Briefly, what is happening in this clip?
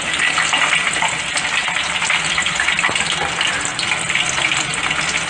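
Garlic cloves and green chillies frying in hot oil in an aluminium kadai: a steady sizzle with many small crackles and pops.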